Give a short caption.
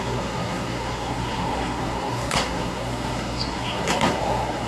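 Plastic packing straps being worked off a cardboard box.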